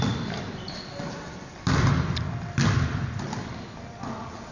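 A ball being struck in an echoing sports hall: three sharp thuds, one at the start, one just under two seconds in and one about a second later, each ringing on in the hall. Brief high squeaks, like shoes on the court floor, come in between.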